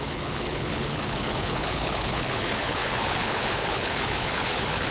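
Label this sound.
rocket engine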